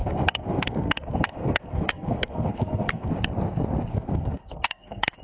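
A dog running with a camera harness on its back: metal gear on its collar or harness jingles in time with its bounds, about twice a second, over a heavy rumble of wind and movement on the microphone. About four and a half seconds in, the rumble drops away while a few more jingles sound.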